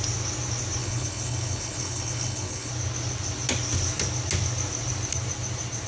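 A cricket chirping in a steady, finely pulsed high trill over a low steady hum. A few sharp clicks come about three to five seconds in.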